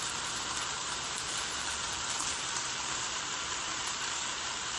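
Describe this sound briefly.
Chicken breasts sizzling steadily in a closed electric combination grill-panini press, with a few faint clicks.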